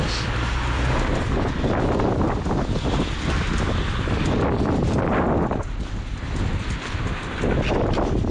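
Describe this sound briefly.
Wind buffeting the camera microphone as a steady low rumble, with road traffic in the background.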